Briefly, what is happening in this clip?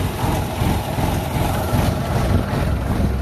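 Farm machinery diesel engine running steadily.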